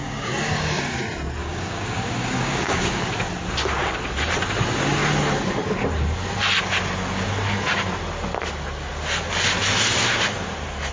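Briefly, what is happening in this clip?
2013 Range Rover engine running low and steady as the vehicle crawls slowly over rock ledges and sand, with short crunches and scrapes of the tyres on grit and rock.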